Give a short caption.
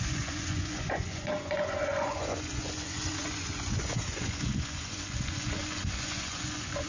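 Sliced onions frying in butter in a cast iron skillet: a steady sizzle, with a wooden spatula scraping and stirring them around the pan.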